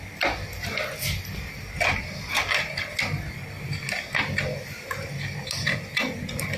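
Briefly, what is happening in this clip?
Irregular small clicks and light taps of a screwdriver and plastic wire connectors being worked on a TV mainboard and its metal bracket, about a dozen spread unevenly.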